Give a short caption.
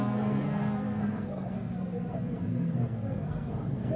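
Several standard-class autocross cars racing together on a dirt track.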